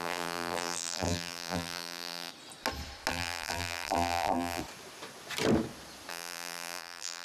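Hammer striking a log at the top of a log wall: five sharp blows in quick succession, a little over two a second, about three seconds in. There are duller wooden knocks before them and a heavier thud after.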